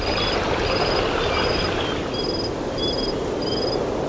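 Outdoor nature ambience: a soft steady rush like flowing water, with short high chirps repeating evenly about every two-thirds of a second and lower, wavering chirps between them.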